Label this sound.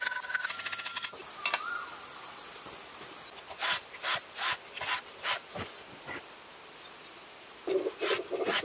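pump parts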